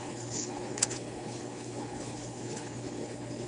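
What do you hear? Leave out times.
Steady machine hum in a small room.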